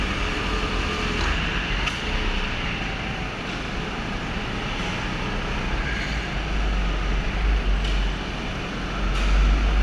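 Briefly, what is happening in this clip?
Go-kart engines running in a race: a steady mechanical din with faint wavering engine whines.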